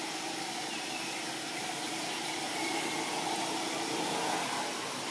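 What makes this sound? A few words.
hum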